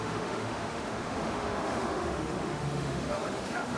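A loud, steady rushing noise with people's voices over it, a few words near the end.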